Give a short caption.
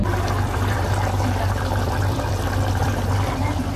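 Steady low motor hum in a kitchen.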